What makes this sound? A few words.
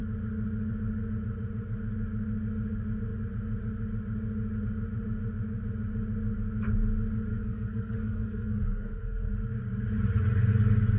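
truck exhaust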